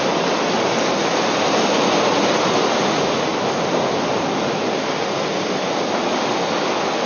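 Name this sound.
ocean waves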